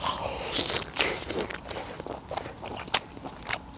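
Close-up chewing of a mouthful of grilled Jeju black pork (뒷고기, pork cheek and neck trimmings), with irregular sharp clicks and crunches as it is chewed.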